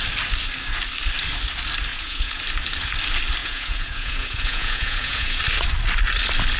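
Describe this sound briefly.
Mountain bike riding over a rough dirt singletrack: a steady rush of tyres on dirt and wind on the microphone, with many small clicks and knocks from the bike rattling over rocks.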